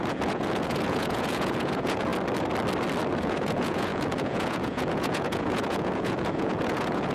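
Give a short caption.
Steady, loud wind rushing over the microphone, mixed with the running noise of the moving vehicle it is filmed from.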